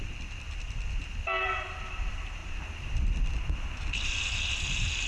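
Horn of an approaching train sounding a short blast about one and a half seconds in, then a louder, higher-pitched blast from about four seconds in. Wind rumbles on the microphone.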